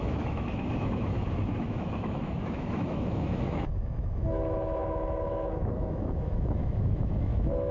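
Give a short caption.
Freight train cars rolling past with a steady rumble and clatter of steel wheels on rail.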